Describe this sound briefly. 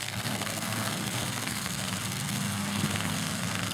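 Engines of several demolition derby cars running and revving together, their pitch shifting up and down, over a steady broad din.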